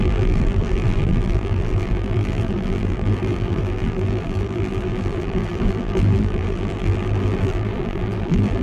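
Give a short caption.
Steady low rumble of wind and road noise on a bike-mounted action camera riding along a street, rising and falling a little with the ride.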